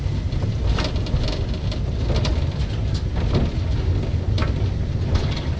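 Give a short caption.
Narrow-gauge Hunslet steam locomotive heard from its footplate while moving slowly, a steady low rumble and hiss with scattered clanks and clicks from the running gear and rails.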